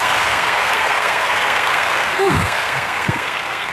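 Applause, steady at first and then dying away over the last second and a half, with a brief vocal exclamation about two and a half seconds in.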